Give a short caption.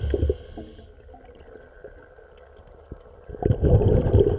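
Scuba breathing through a regulator, heard underwater.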